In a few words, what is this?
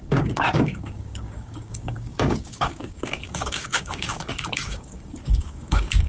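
liquid pouring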